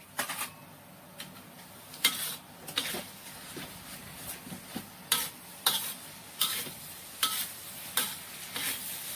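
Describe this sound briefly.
Stir-frying in a metal wok.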